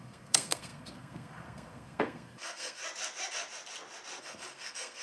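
A few sharp taps of a tool on kumiko wood, then, from about halfway through, a fine-toothed Japanese hand saw cutting a piece of kumiko lattice in quick, even strokes.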